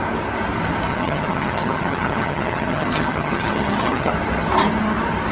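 Steady low background hum with scattered faint clicks and ticks, several of them close together about three to four seconds in.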